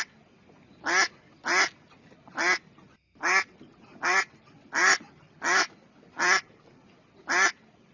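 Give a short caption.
Mallard duck quacking: about a dozen short single quacks in a loose, steady series.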